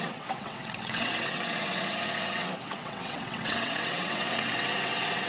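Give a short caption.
Off-road 4x4 trial buggy's engine working under load as it crawls through a deep rut.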